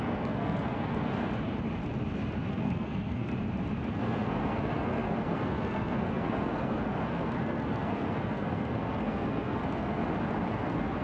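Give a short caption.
Steady rushing noise inside the passenger cabin of an N700-series Shinkansen running at high speed through a tunnel.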